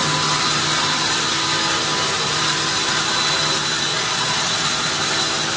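Vertical band saw running steadily through hard pine on its log carriage: an even hiss of the blade in the wood over the steady hum of the saw.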